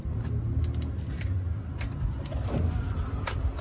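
Cabbage leaves being snapped and torn off a whole head, a few crisp cracks about a second apart over a low background rumble.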